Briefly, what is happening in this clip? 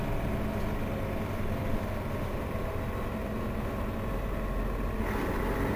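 A Mercedes-Benz Citaro Facelift city bus's diesel engine running.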